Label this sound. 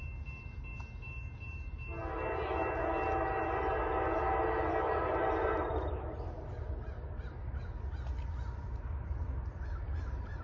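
train horn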